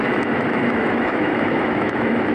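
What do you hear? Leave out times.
Steady running noise inside the Setsugekka, an ET122-based diesel railcar, passing through a tunnel. The wheels run on the rail and the diesel engine drones, with a steady high ring over the rumble.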